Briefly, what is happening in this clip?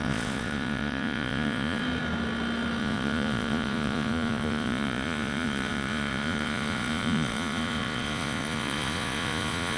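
Small fuel-burning engine of a remote-controlled airship buzzing steadily in flight, its pitch rising slightly now and then as the throttle shifts.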